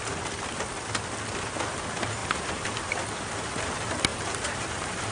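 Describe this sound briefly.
Rain from a thunderstorm pattering down, with single drops ticking sharply close to the microphone.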